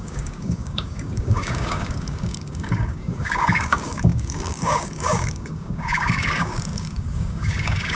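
Fishing reel being cranked to fight a hooked fish: irregular runs of mechanical clicking from the reel, with knocks and scrapes of gear handled in the kayak.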